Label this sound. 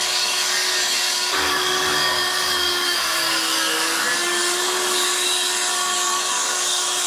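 circular saw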